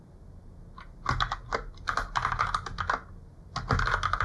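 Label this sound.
computer keyboard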